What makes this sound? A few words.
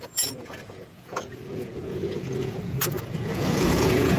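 motor vehicle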